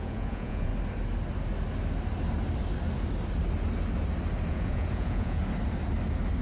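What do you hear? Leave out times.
Polregio EN57-type electric multiple unit pulling in along the platform close by: a steady low rumble of the train's wheels and running gear.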